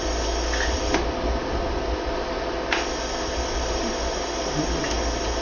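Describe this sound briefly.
LaserStar jewellery laser welder firing single pulses.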